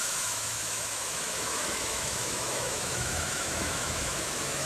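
Water jets on a waterpark play structure spraying and splashing down, making a steady rushing hiss.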